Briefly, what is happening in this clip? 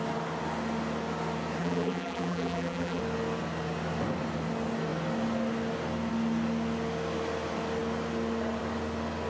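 Bobcat S650 skid-steer loader's diesel engine running steadily as the machine drives about.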